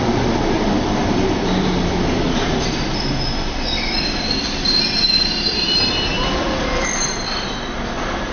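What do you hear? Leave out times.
Bakerloo line 1972 Tube Stock train braking to a stop at the platform.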